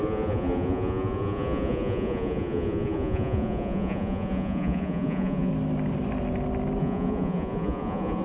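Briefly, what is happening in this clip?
Motorcycle engine running hard on a racetrack.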